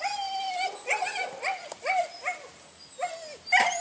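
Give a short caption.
German Shepherd puppy whining and yelping repeatedly in short, wavering, high calls while chasing a toy on a rope.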